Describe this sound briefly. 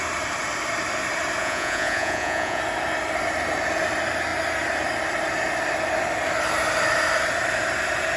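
Steady whirring hiss of a corded handheld hot-wire foam cutter running while its heated wire loop melts and smooths the edge of a foam skull.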